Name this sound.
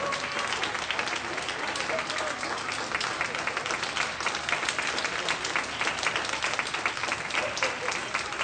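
applause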